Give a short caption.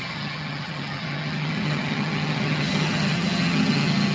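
Kenworth K108 truck's diesel engine with sports mufflers, heard from inside the cab while driving.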